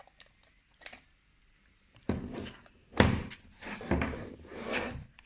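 Handling noise on a wooden table. A few light clicks as a plug is pushed into a 3D-printed box, then a run of thuds and knocks as the box and a metal sensor housing are moved about. The loudest knock comes about three seconds in.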